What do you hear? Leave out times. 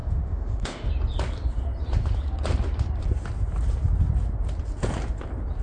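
Old polythene polytunnel cover being dragged off its frame.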